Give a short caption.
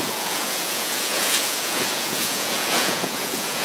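Strong storm wind blowing in gusts and buffeting the microphone.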